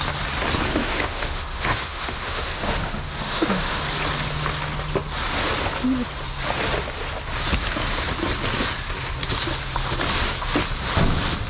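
Plastic garbage bags rustling and crinkling as they are rummaged through by hand, a dense run of crackles, with a faint low hum coming and going underneath.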